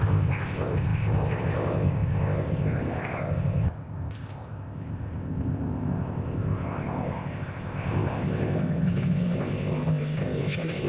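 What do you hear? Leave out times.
A de Havilland Mosquito flying past on its two Rolls-Royce Merlin V12 engines: a many-toned propeller-engine drone whose pitch slides down as the aircraft passes.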